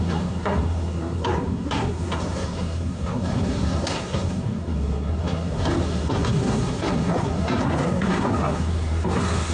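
Irregular knocks and clicks over a steady low engine hum.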